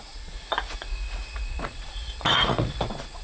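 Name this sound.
bricks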